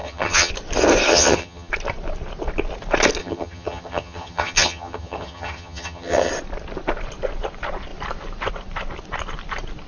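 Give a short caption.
Close-miked eating: chewing and slurping wide Chinese glass noodles, with many small wet mouth clicks.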